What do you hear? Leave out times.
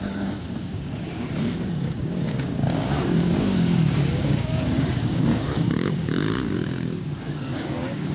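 Several enduro motorcycle engines revving, their pitch repeatedly rising and falling and overlapping as the bikes race past.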